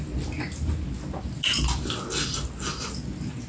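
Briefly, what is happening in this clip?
Close-up chewing and wet mouth sounds of a person eating beef curry with rice: irregular sharp mouth clicks, some louder than others.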